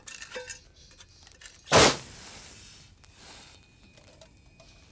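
A single loud, sudden hit about two seconds in, fading over about a second, preceded by faint clinks and rustles.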